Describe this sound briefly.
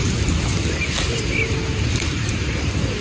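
Wild strawberries and daisies being picked by hand in long grass: quiet rustling of leaves and grass.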